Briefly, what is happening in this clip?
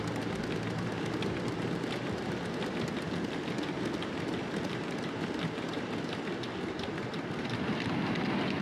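OO-gauge model coal train running on track: a long rake of hopper wagons clicking and rattling over the rail joints, with a low hum from the locomotive.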